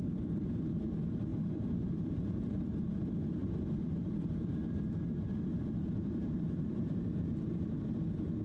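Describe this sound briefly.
Boeing 737-800's CFM56-7B engines at takeoff thrust, heard from inside the cabin during the takeoff roll: a loud, steady, low rumble with the wheels running on the runway.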